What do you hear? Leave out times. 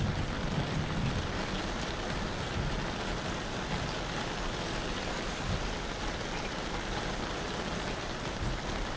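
Steady rain falling hard on surfaces, an even hiss throughout.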